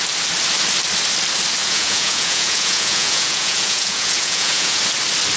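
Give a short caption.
Heavy downpour falling steadily on a flooded parking lot and parked cars.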